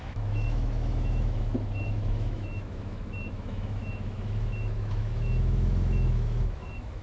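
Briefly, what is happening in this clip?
Heavy diesel construction machine working under load.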